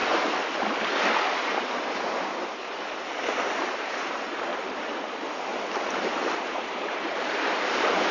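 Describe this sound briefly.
Small waves lapping and washing up onto a sandy beach. Each wash swells and fades.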